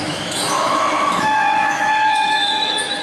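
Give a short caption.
Basketball dribbled on a hardwood gym court during a game, the bounces echoing in the hall.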